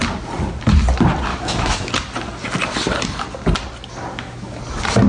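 A large dog snapping at soap bubbles: irregular clicks and knocks of its jaws and feet, with a louder cluster about four and a half seconds in.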